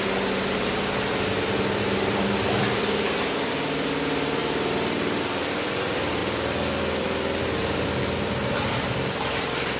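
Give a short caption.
Sansui JSD70S-2020L 7 kg semi-automatic twin-tub washing machine running: a steady motor hum over a rushing noise.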